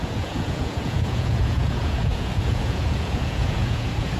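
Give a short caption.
Steady rush of water in an outdoor aquarium pool.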